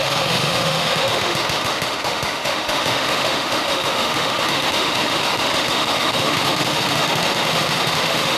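Briggs & Stratton engine on a 1970 Hahn-Eclipse riding mower starting suddenly and then running loud and steady. Its speed hunts a little, a sign that the governor needs adjusting.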